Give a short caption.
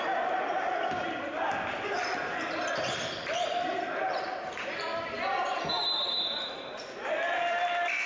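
Basketball game in a large gym: sneakers squeaking on the hardwood court again and again, the ball bouncing, and players and coaches calling out, all echoing in the hall.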